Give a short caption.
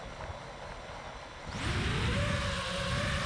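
Drone's electric motors and propellers spinning up.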